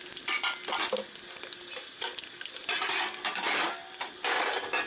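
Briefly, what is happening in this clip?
Whole spices crackling in hot oil in an aluminium pot, with scattered clicks and clinks.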